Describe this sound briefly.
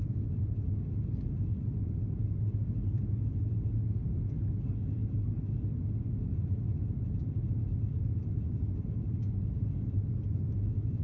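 Steady low rumble of an Airbus A330-300 airliner's engines and airflow heard from inside the passenger cabin, even and unchanging throughout.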